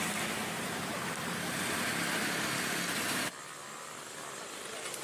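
Steady outdoor background noise, a rushing hiss with a low hum under it, that cuts abruptly about three seconds in to a quieter hiss.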